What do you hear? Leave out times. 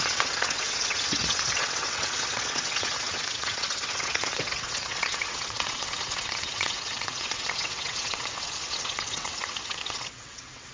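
Sliced onions, freshly added to hot oil in a stainless steel skillet, sizzling steadily as they fry.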